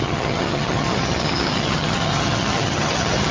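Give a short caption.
Heavy rain on a flooded street while a car drives through the deep water.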